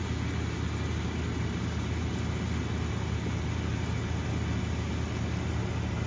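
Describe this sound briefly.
Diesel engines of a New Holland tractor and a Claas Tucano combine harvester running steadily at close range, with a deep hum.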